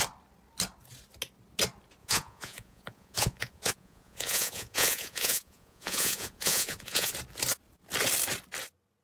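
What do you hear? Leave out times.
Slime squeezed and pressed by hand, popping and crackling with quick clicks as trapped air bursts.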